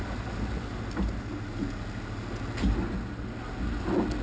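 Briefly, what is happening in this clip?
Off-road vehicle crawling through a flooded, rocky trail: a steady low engine and drivetrain rumble, broken by a few knocks and jolts as the tires meet rocks under the water.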